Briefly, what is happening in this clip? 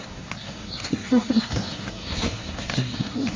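A horse's hooves and a person's footsteps on sandy dirt as the horse is led at a walk: irregular soft thuds and scuffs.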